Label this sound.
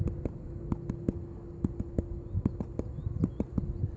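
gold pan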